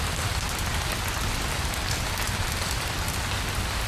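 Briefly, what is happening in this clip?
Steady rain falling.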